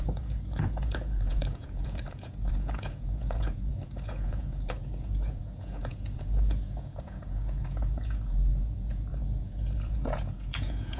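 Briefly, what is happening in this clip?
Close-miked chewing of soft white bread spread with Lotus Biscoff speculoos spread: soft, sticky mouth clicks and smacks.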